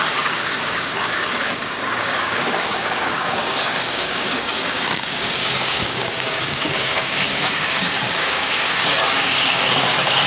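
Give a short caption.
Model train locomotive running.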